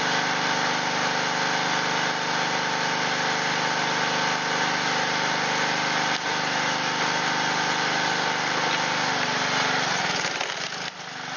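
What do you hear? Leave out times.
Tecumseh engine on a hydraulic log splitter running steadily.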